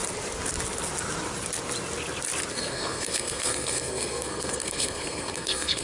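Irregular light clicks and rustles of gloved hands working a small perch free of a lift net's mesh, coming thicker near the end.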